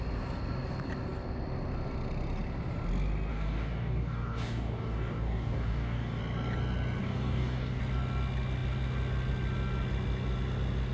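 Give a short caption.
Heavy diesel dump truck engines running, with a backup alarm beeping at a steady even rate over the rumble, as a truck reverses toward the paver.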